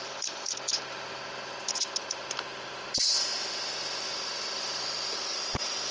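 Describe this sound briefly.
TIG welding a stainless steel exhaust flange.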